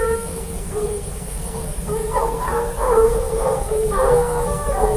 howling dogs while approaching mas-le-pouge - KODAMA walk
Recording made during KODAMA residency, La Pommerie, September 2009
france